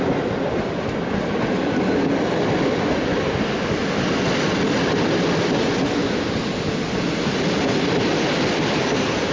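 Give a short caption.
EP07 electric locomotive and its passenger coaches rolling past on the station track with a steady rumble of wheels on rails.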